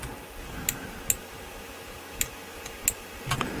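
Computer mouse clicking: about six sharp, irregularly spaced clicks over a faint steady hum.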